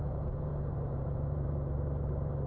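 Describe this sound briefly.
Motorcycle cruising at steady speed, its engine drone running evenly under wind and road noise.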